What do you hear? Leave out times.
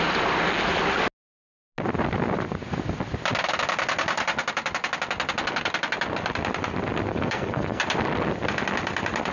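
Military assault boats running at speed: a steady engine drone over rushing water and wind buffeting the microphone.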